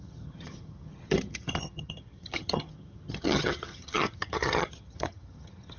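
Cardboard makeup palette being bent and pulled apart by hand: a string of separate sharp cracks and clicks, busiest about three and a half to four and a half seconds in.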